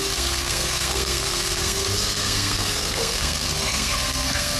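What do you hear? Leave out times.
Fish frying in hot oil with onions in a metal kadhai: a steady sizzle.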